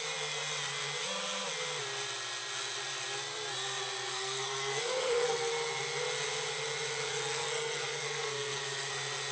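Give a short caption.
FPV quadcopter's brushless motors whining, picked up by its own onboard camera.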